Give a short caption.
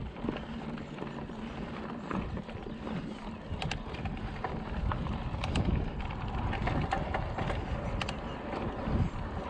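Mountain bike ridden over a rough trail, with irregular clicks and rattles and wind rumbling on the microphone.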